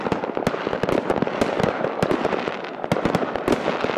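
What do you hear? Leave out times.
Aerial fireworks bursting in a dense, unbroken barrage of bangs and crackles.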